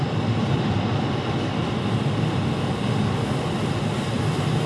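Long rake of freight hopper wagons rolling past on the rails, a steady rumble of wheels on track.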